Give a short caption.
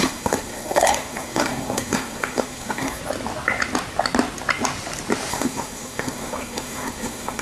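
Close-miked biting and chewing of a Nutella-spread Magnum chocolate-coated ice cream bar, the chocolate shell crunching and crackling in irregular bites.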